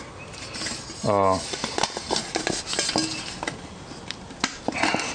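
Aluminum camp cook set pieces (pot, lid and skillet) clinking and clattering together in irregular knocks as they are handled and pulled apart. A short hummed voice sounds about a second in.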